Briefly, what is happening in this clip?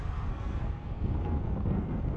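Wind buffeting the microphone of a road bike riding at about 35 km/h, a loud, steady low rumble.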